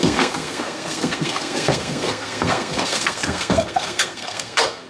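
Irregular clicks, knocks and footsteps of someone handling a room key and a wooden door in a small hallway, with a couple of short squeaks near the end.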